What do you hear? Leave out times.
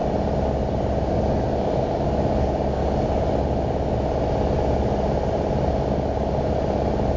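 Piston engine and propeller of a light single-engine airplane running steadily in cruise flight, an even drone with no change in pitch.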